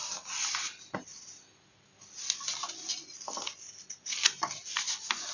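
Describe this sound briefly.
A sheet of origami paper rustling and crinkling as it is folded and creased by hand, with many short crackles.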